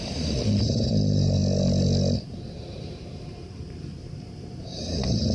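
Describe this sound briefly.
Pit bull-type dog snoring while dozing.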